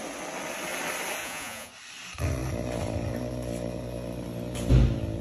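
Caracal hissing, then a low, steady growl from about two and a half seconds in, with a louder burst near the end: a defensive warning at its owner.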